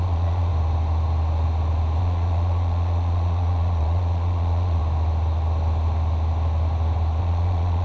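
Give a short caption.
Cessna 172SP's four-cylinder Lycoming IO-360 engine and two-blade propeller running steadily in flight, heard inside the cockpit as a constant low drone.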